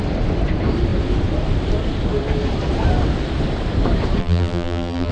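Wind on the microphone on an open boat deck: a steady low rumble with no clear engine note.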